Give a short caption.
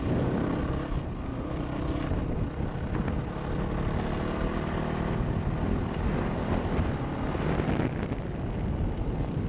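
Dirt bike engine running hard under throttle, its pitch rising and falling as the rider speeds up and backs off, with wind noise on the helmet-mounted microphone.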